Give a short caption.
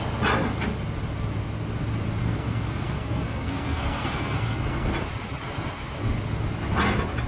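Tracked excavator working: its diesel engine runs steadily under load.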